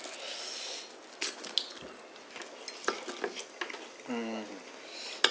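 A metal spoon clinking and scraping against a ceramic soup bowl while eating, with several sharp clinks. A crusty slice of toast is torn by hand near the start.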